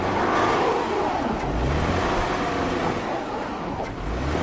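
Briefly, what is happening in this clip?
Subaru Forester's 2.5-litre naturally aspirated petrol flat-four revving as the car works through deep snow, the revs rising and falling a couple of times over a steady hiss.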